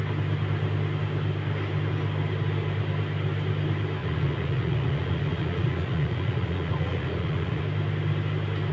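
Steady low hum with a faint even hiss: room background noise, unchanging throughout.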